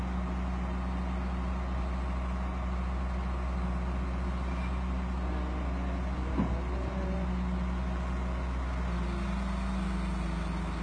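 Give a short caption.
Truck-mounted boat crane's engine running steadily under load, driving the hydraulics as the crane hoists a small fishing boat out of the water.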